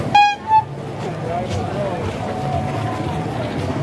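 A vehicle horn gives two short toots a third of a second in, the first louder and longer, over steady background chatter of a busy street market.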